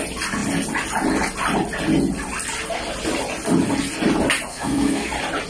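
Water running and splashing in uneven bursts.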